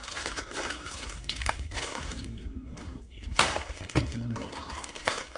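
Lure packaging being handled and unwrapped, crinkling and rustling, with many small clicks and a sharper snap about three and a half seconds in.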